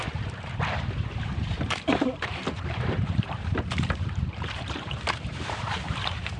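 Steady wind buffeting the microphone over water around a small wooden outrigger boat at sea, with scattered knocks and clicks as gear is handled aboard.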